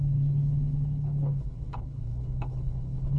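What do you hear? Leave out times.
Vehicle engine heard from inside the cab while driving a rough dirt trail: a steady low drone whose pitch steps up and down as the throttle changes.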